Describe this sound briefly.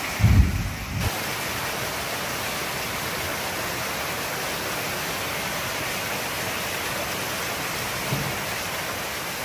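Heavy tropical-storm rain pouring steadily onto floodwater over a concrete yard.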